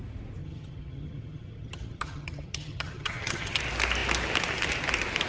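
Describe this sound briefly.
Congregation applauding.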